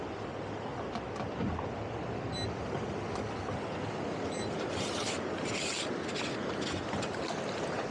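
Towboat's outboard engine running with water rushing past the hull and wind on the microphone, with scattered knocks and clicks. Two short high beeps come in the first half, and there are hissing bursts about two-thirds of the way through.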